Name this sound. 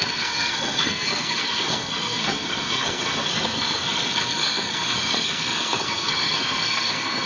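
steam locomotive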